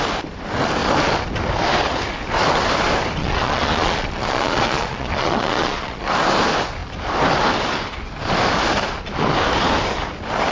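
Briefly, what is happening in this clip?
Skis carving short turns down groomed packed-powder corduroy.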